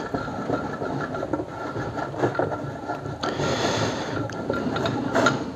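Handle of a compound cross-slide vise being cranked, its leadscrew and slide giving faint, uneven mechanical scraping and rattling, with a hiss from about three and a half seconds in.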